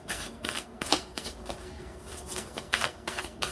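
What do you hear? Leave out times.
A deck of reading cards being shuffled by hand: an irregular run of quick, papery flicks and snaps, some louder than others.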